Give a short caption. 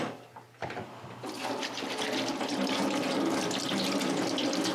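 Kitchen prep sounds: scattered clatters of things being handled.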